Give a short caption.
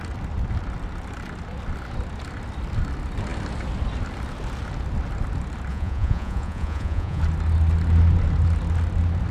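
Low rumble of a recumbent trike's tyres rolling on a tarmac path, with wind on the microphone.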